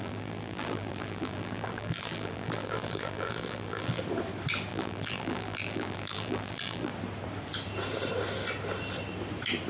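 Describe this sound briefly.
Close-up mouth sounds of eating chicken curry and rice by hand: chewing with wet smacks and clicks, irregular and coming in runs.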